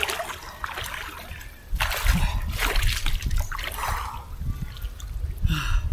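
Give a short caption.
Water splashing and sloshing as a hooked fish is brought into a landing net in shallow river water, in two spells.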